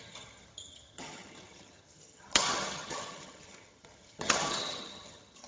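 Badminton rally: rackets striking the shuttlecock four times, sharp cracks about two seconds apart, the middle two loudest, each ringing on in the echo of a large hall.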